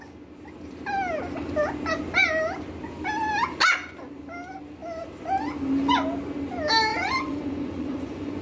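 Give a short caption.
Lhasa Apso puppy barking over and over.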